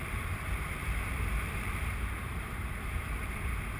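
Wind rushing over the camera microphone in paragliding flight: a steady low rumble with a hiss on top.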